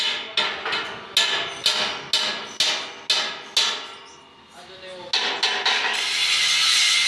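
Steel hammer striking the steel frame of a farm trolley, about two blows a second for some four seconds, then a short pause and a few quicker blows. A steady loud rushing noise takes over for the last second or so.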